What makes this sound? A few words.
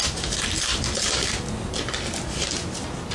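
card pack wrapper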